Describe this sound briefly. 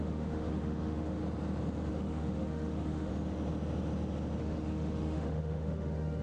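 Aircraft engine and propeller droning steadily, heard from inside the cabin in flight.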